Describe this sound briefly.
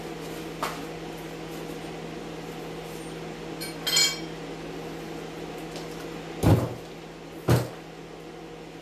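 Air scrubber running with a steady hum. Over it come scattered knocks and a short rattle from pulling strapping and sheeting off a cinderblock wall.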